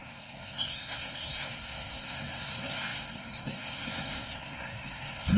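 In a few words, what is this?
lion cub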